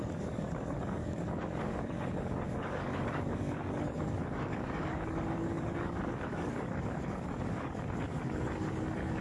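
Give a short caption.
Wind buffeting the microphone on a moving motorcycle, with the engine running underneath and its note climbing slowly a few times as it picks up speed.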